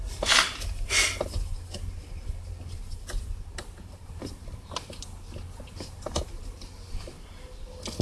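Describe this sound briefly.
Scattered light clicks and taps of hand work on a car's ignition switch: a small screwdriver and the plastic switch housing and wiring being handled, with a few sharper clicks, over a low steady rumble.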